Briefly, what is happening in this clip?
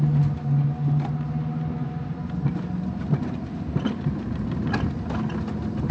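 Mountain coaster sled running down its steel tube rails.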